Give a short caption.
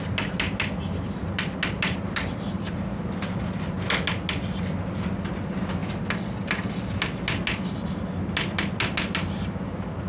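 Chalk writing on a chalkboard: quick runs of sharp taps and short scratches as each symbol is written, coming in bursts with brief pauses between them.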